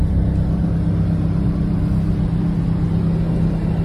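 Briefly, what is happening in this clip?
A motor vehicle running while on the move.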